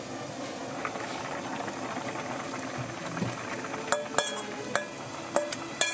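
Spicy broth boiling in a pan, bubbling steadily. About three and a half seconds in come several sharp metallic clinks and scrapes with a short ring, as a stainless steel bowl knocks against the pan's rim while ingredients are tipped in.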